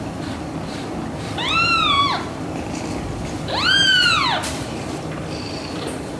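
British shorthair kitten meowing twice, two high-pitched calls a couple of seconds apart, each rising and then falling in pitch.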